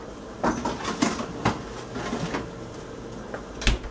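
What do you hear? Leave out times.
Refrigerator door open while drinks are handled on its shelves: a run of short clinks and rattles.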